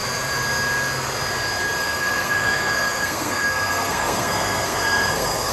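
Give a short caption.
Steady drone of running machinery with a constant high whine over it, holding even throughout.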